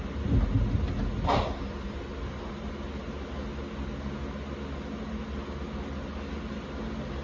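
A few low thumps and one sharp knock about one and a half seconds in, as someone moves off across the boat, then a steady low background hum.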